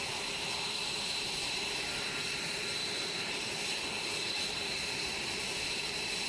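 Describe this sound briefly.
F-22 Raptor's Pratt & Whitney F119 turbofan engines idling on the ground: a steady rush of jet noise with several constant high whining tones.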